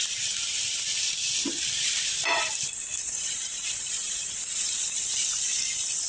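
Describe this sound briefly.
Butter sizzling faintly and steadily as it melts on a hot flat griddle pan.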